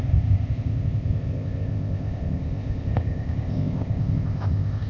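Chevrolet Silverado pickup's engine idling steadily, a low even rumble, with a few faint clicks midway.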